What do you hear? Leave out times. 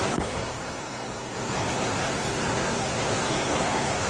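Heavy downpour hissing steadily over the yard.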